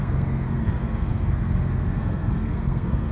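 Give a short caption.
Diesel railcar engine running with a steady low drone and hum.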